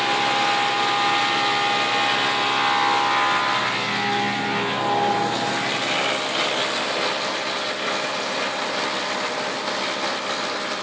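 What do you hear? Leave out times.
Planer-molder and its dust collector running steadily, a constant machine whine with a hum beneath, as a pine board feeds through the cutterhead to be milled into shiplap.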